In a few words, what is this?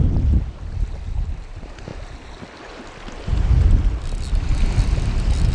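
wind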